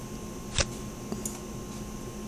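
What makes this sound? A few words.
computer mouse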